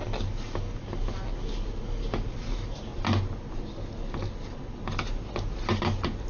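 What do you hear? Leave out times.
A hand kneading pumpkin and glutinous rice flour dough in a plastic bowl, giving irregular soft taps and knocks as the hand and dough bump the bowl.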